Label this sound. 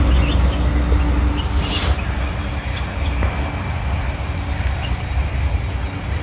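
motor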